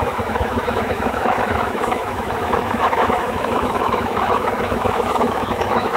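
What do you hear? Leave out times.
A swarm of honey bees in flight, a steady, faint buzzing hum of many wings, as the swarm gathers on and moves into a swarm trap.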